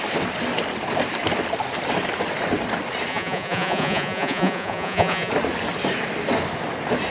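Steady wash of water around a small rowed river boat as it glides into a cave.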